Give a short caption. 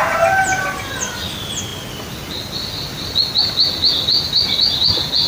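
Birds calling at dawn, faint.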